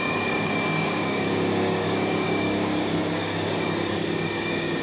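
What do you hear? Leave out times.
Cordless drill spinning a teak post at full trigger on a table-saw lathe, with the table saw blade cutting the turning wood. The drill's whine rises as it spins up, holds steady.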